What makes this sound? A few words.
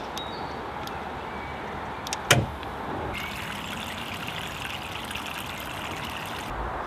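push button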